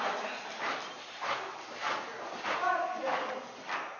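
Horse cantering on soft arena footing: dull hoofbeats in a steady rhythm, a stride about every half second or a little more.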